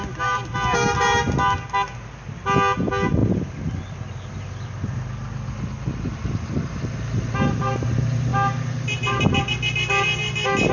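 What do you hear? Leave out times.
Car horns honking over and over as a line of cars drives slowly past, with the low sound of their engines underneath. The honks come in bunches of short and longer toots.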